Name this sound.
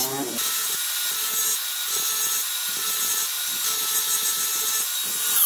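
angle grinder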